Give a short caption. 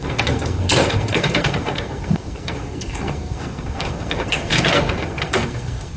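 Irregular small clicks and clinks of pliers and homemade coil springs being hooked onto the rods of a wooden kinetic sculpture, with light rattling of the frame.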